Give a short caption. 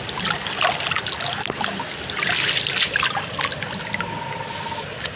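Water trickling and splashing off a wet nylon cast net as it is gathered and lifted out of the river shallows, with irregular small splashes and drips.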